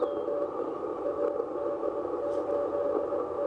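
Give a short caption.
Mission RGO One transceiver's receiver hiss carrying a steady CW tone.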